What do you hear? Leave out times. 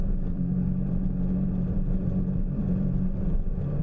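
Jet ski engine running steadily at speed, over the rush of water and spray.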